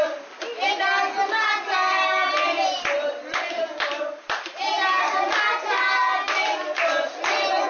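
A class of young children singing together in a small room, with hand claps about once a second.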